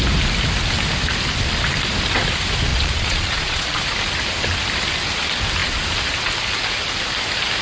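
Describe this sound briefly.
Steady rain falling, with occasional single drops ticking.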